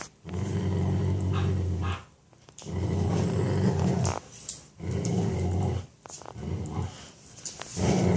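Dogs play-growling in a tug-of-war over a rope toy: a run of long, low growls, each lasting a second or two, with short breaks between them.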